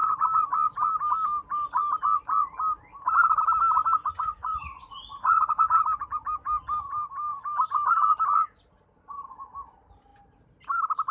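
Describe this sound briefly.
Zebra dove cooing.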